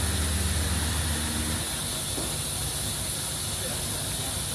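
Steady machine hum and hiss from a powered-up CNC vertical milling machine; a low hum drops away about one and a half seconds in, leaving the hiss.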